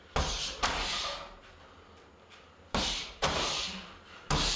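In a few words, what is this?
punching bag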